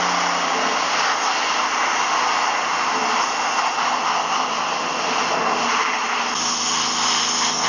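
High-pressure washer jet blasting water onto a greasy metal engine housing part: a loud, steady hiss with a constant hum underneath.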